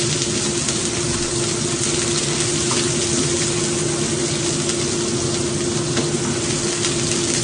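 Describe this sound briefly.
Steamed wet anchovies sizzling in hot oil in a frying pan.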